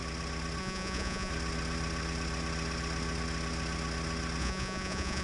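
A classic VAZ (Lada) four-cylinder engine idling steadily while the electric radiator cooling fan runs, switched on by a newly fitted fan thermoswitch. The sound stays even throughout.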